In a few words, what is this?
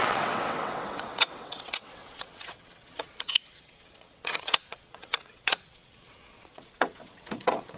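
rifle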